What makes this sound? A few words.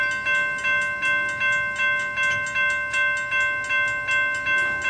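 crossing bell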